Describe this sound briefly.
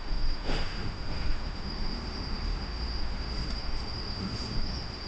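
A steady, unbroken high-pitched insect trill over a low outdoor rumble.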